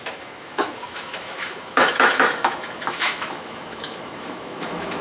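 Wooden spoon stirring carrots cooking in milk in a large pan, knocking and scraping against the pan: a few faint ticks, then a cluster of louder knocks about one and a half seconds in.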